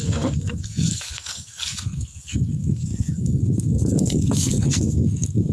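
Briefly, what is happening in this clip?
Wind buffeting a phone microphone with a loud, uneven rumble, mixed with the rustle and crackle of leafy chickpea plants being pulled up by hand from dry soil.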